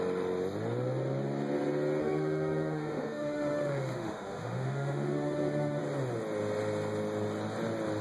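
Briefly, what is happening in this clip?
Outboard boat motor running and being throttled up and back several times. Its pitch climbs, holds, dips briefly, holds again, drops.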